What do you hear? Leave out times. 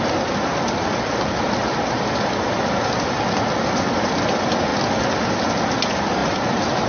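Steady heavy rain.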